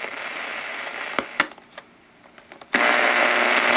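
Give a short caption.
Info Mate shortwave radio being tuned across the band: three loud bursts of static hiss that cut in and out abruptly.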